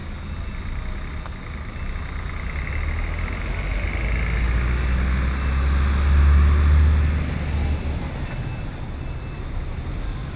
Sec., Yixing Rd., Yilan City - In the Square
In the Square, Cicadas, Traffic Sound, Hot weather
Sony PCM D50+ Soundman OKM II